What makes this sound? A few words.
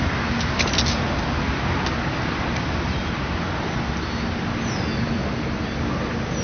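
golf swing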